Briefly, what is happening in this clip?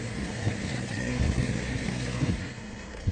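SsangYong Rexton Sports pickup's engine running under throttle in four-wheel-drive low while the truck is stuck in soft sand.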